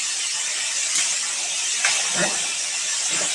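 Computer mouse clicking a few times, faint and short, over a steady hiss of microphone noise.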